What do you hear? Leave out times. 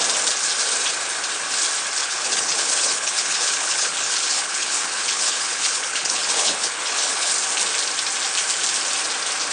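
Water from a hose spray nozzle pattering on the plastic hull of an upturned boat and splashing onto wet concrete: a steady, rain-like spray with irregular splashes.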